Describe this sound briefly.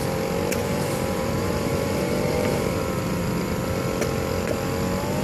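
A motor running steadily, a continuous hum with a few steady tones that drift slightly in pitch, with a couple of faint taps.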